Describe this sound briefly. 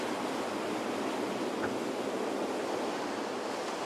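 Rough sea surf, waves rolling in and breaking around the pier pilings in a steady wash. Several louder surges rise out of it.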